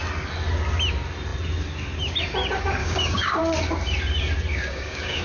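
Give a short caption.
A small flock of chickens clucking and calling as they feed, with clusters of short high chirps coming in bursts.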